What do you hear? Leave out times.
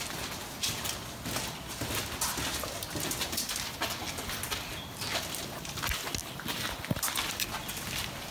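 Footsteps on a gritty, debris-littered concrete and tile floor: irregular scuffs and light clicks.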